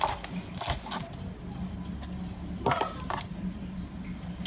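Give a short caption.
Chef's knife cutting and trimming an onion on a bamboo cutting board: scattered sharp knocks of the blade against the board.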